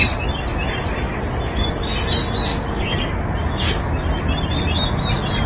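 Small birds chirping: many short, high chirps come in scattered runs, over steady low background noise.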